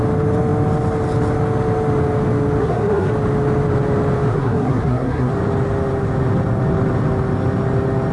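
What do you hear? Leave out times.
Electric motor and propeller of an AtomRC Swordfish RC plane in flight, giving a steady hum with a slight waver in pitch, heard over wind rush on the onboard camera's microphone.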